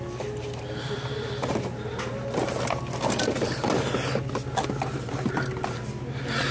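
Cardboard toy boxes (boxed vinyl figures and blind boxes) being shuffled by hand on a store shelf: scattered light taps and scrapes, with one louder knock about four seconds in. A steady low hum runs underneath.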